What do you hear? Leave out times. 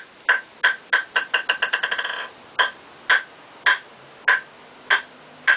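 Table tennis ball bouncing on a Nittaku KCZ kevlar-carbon blade.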